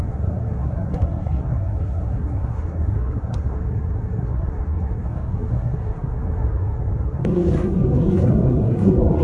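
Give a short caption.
A low, steady outdoor rumble with scattered faint crackles.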